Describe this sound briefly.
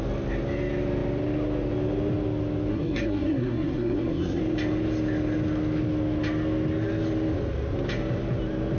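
Can-Am Maverick X3's turbocharged three-cylinder engine running at a steady, moderate speed, heard from inside the open cab as it drives along a dirt trail. Its pitch dips briefly a few times as the throttle eases, with scattered light rattles and clicks from the chassis.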